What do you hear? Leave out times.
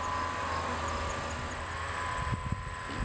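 Wind gusting on the microphone.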